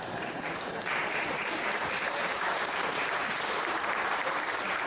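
Church congregation applauding, the clapping growing fuller about a second in and holding steady.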